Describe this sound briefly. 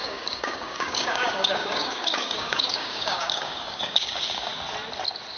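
Court shoes stepping quickly on a wooden gym floor in a footwork drill: rapid footfall thuds with many short, high rubber squeaks. Voices talk in the hall.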